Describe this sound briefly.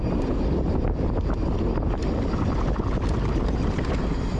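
Wind rushing over an action camera's microphone mixed with mountain bike tires rolling over dry dirt singletrack at speed, a steady roar with scattered light clicks and rattles.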